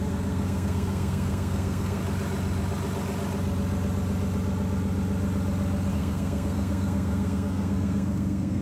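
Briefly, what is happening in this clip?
A 3.0-litre V6 idling steadily and loud, its exhaust open at the disconnected Y-pipe with no muffler or rear catalytic converter in line.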